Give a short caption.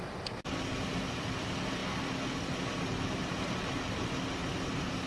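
A motor vehicle engine idling steadily, heard as a continuous rumble with a low hum.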